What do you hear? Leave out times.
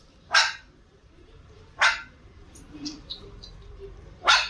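Small puppy giving three short, sharp, high barks, with fainter little sounds between them.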